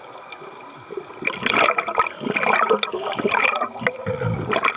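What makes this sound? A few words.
scuba regulator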